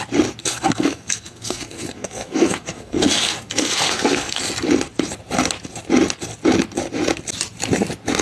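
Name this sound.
ice chewing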